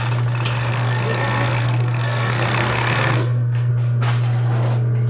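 Pegasus industrial overlock (serger) machine running at speed, stitching and trimming a test strip of fabric for about three and a half seconds after a repair, then stopping. A steady low hum continues throughout, with a few light clicks after the stitching stops.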